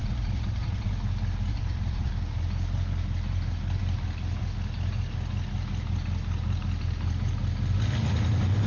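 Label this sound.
truck engine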